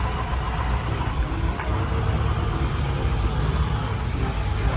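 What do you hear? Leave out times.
Full-size school bus engine running as the bus drives past, with a hiss of tyres on wet pavement.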